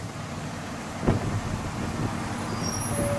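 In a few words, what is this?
truck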